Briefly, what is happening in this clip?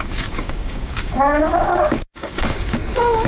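Domestic hens giving a few short, soft clucks now and then while pecking at food, with many small tapping clicks of beaks striking a plastic tub and the hard floor.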